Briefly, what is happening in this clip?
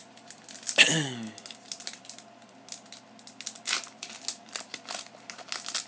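Foil wrapper of a Pokémon trading-card booster pack crinkling and tearing as it is ripped open by hand.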